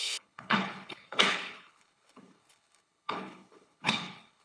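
The column drill's steady running noise cuts off suddenly, then four short wooden knocks and clunks come a second or two apart as plywood sled parts and hardware are handled on the workbench.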